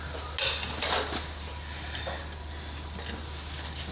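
A sharp metal-on-metal clink about half a second in and a softer one with a short ring about a second in, then a few faint ticks: steel tools and sheet metal knocking together during metalwork at the bench.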